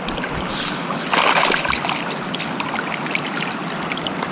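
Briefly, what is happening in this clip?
River water flowing with a steady wash.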